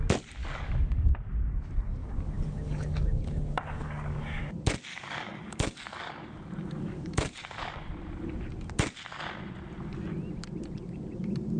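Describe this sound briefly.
Type 14 Nambu pistol firing 8mm Nambu rounds: about six single shots at uneven intervals, each a sharp crack with a short echo.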